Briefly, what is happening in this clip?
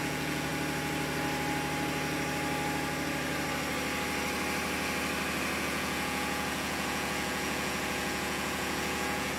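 Steady drone of running ship's engine-room machinery, several constant hum tones with no change in speed.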